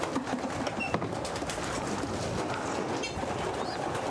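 A loft full of young racing pigeons stirring: wings flapping, soft cooing and small scuffs and clicks, over a steady rushing noise.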